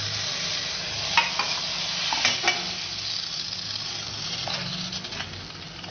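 A wooden spatula stirs and scrapes a thick coconut paste through boiled tuber pieces in a stainless steel pot, knocking against the pot a few times about one and a half to three seconds in. A steady low hum and hiss run underneath.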